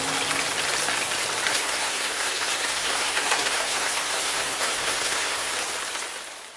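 Tabletop fountain's water trickling and splashing steadily, fading out near the end.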